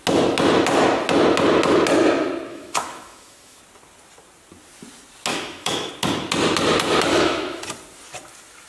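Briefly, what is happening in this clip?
Ball-peen hammer driving a flat steel blade into the seam between a 1987 Porsche 911 Carrera's front fender and its body, to part the fender from the body.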